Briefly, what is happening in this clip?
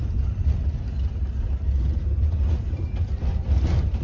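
Steady low rumble of a city tram or bus heard from inside the moving vehicle.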